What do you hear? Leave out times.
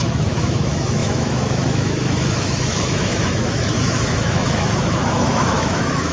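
Steady motor vehicle noise, an engine running with a low hum under a constant hiss.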